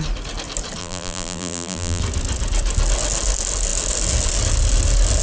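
Sky bike's pulley wheels rolling along a steel zipline cable: a steady rumble and hiss that grows louder from about one and a half seconds in as the ride gathers speed.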